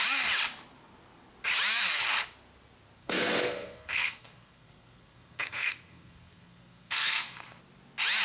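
Gear motors of a walking Attacknid toy robot whining in repeated bursts of up to about a second, the pitch wavering up and down as it crawls. About three seconds in there is a single sharp pop, as a small balloon bursts.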